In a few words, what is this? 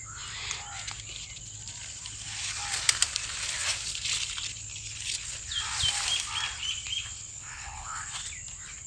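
bird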